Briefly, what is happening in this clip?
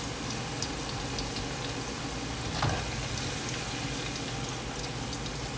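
Potato chips deep-frying in hot oil in a wok.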